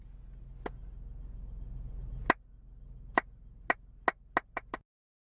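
Eight sharp clicks over a low hum. The first is faint, and they come closer and closer together before the sound cuts off abruptly.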